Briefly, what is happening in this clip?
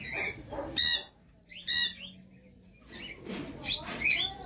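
Caged birds calling.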